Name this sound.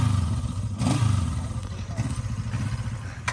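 motorcycle engine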